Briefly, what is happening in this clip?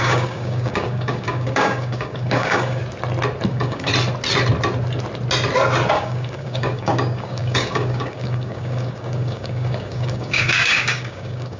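A steel ladle stirring masala in an aluminium pressure-cooker pot, scraping and knocking against the metal.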